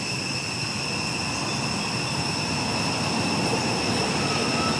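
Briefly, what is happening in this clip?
Forest ambience: a steady high-pitched insect drone.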